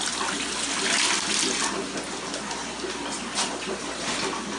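Water from a fish shipping bag pouring and splashing through a fish net into a plastic bucket, loudest between about one and two seconds in.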